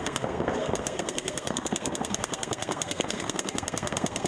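Paintball marker firing a long, rapid, even string of shots, about a dozen a second, with scattered shots from other markers underneath.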